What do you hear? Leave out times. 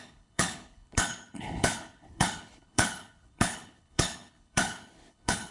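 Hand hammer blows on a half-inch mild steel drift, driving it through the punched hole in a red-hot tong half on the anvil.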